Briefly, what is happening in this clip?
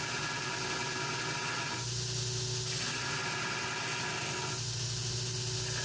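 Grizzly 2x72 belt grinder running with an AEB-L stainless steel knife blank pressed against the belt on the flat platen: a steady grinding sound over the motor's hum, throwing sparks.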